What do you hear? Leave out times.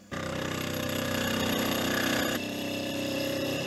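Mini milling machine's end mill cutting a slot through a round metal ring blank held in a vise.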